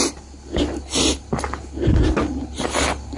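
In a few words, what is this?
footsteps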